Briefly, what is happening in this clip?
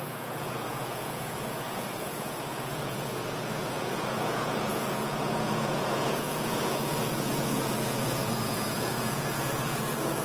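Pacific National 81-class diesel-electric locomotives, EMD 16-cylinder two-stroke engines, hauling an ore train toward and past the microphone. A steady engine drone grows louder as they approach.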